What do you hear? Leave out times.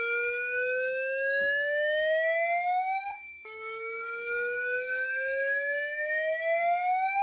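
Siemens MXLV voice fire alarm panel sounding its slow whoop evacuation tone, triggered by a smoke detector in alarm.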